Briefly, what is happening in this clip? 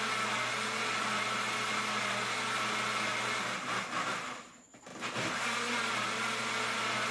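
Countertop blender motor running steadily, blending a creamy mix of used cooking oil and caustic soda solution for homemade soap.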